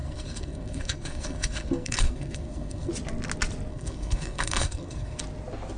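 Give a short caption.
A toothbrush scrubbing scallop shells in a sink: scratchy bristle scrubbing in a few long stretches.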